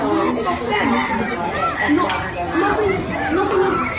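Background chatter: several voices talking over one another, none clear enough to make out.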